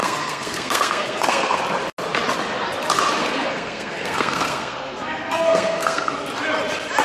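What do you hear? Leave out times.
Pickleball paddles striking a plastic pickleball and the ball bouncing on the court, a string of sharp pops in a large indoor hall, over indistinct voices.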